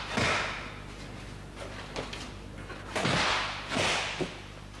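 Sharp slapping hits of hands and arms striking and trapping in a martial arts drill: a loud one just after the start and two more close together past the middle, with a few lighter ones between, each followed by a ringing echo off the hall.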